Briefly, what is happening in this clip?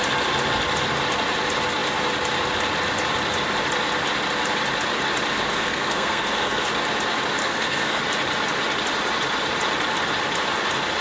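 Mikron F75 milling machine running steadily with its added three-phase electric table power feed: a constant mechanical whirr with a faint steady high whine.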